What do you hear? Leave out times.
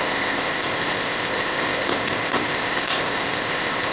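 Steady background hiss with a constant high-pitched whine, broken by irregular sharp clicks and pops, loudest in small clusters.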